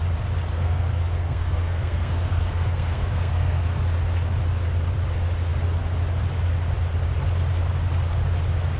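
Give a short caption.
Pontoon boat under way: a steady low rumble from its motor, with an even rushing hiss of water and air over it.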